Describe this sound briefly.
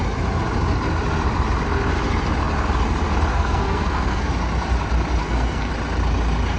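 Heavy diesel engines of a Tata tipper truck and a JCB 3DX backhoe loader running steadily.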